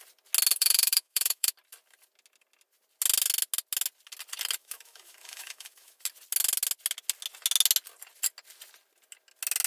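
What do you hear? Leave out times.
Claw hammer striking a steel pin punch against an old wooden window sash: irregular runs of sharp metallic taps with short pauses between them.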